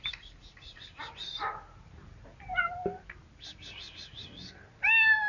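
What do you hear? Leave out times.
Stray cats meowing.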